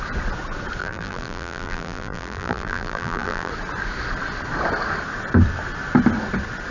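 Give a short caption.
A plastic canoe being paddled quietly on a slow river: faint paddle and water sounds with a few knocks.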